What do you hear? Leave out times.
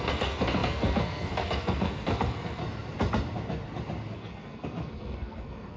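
JR Marine Liner electric rapid trains running past on the rails.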